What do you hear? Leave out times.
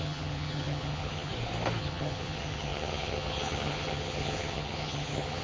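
Electric 1/10-scale RC touring cars racing at a distance, their motors giving faint high whines that rise and fall in pitch as they accelerate and brake around the track. A few sharp clicks, and one louder sharp knock late on.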